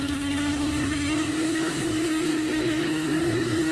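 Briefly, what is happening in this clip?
Supercharged super stock two-wheel-drive pulling truck's engine at full throttle under load, pulling the sled.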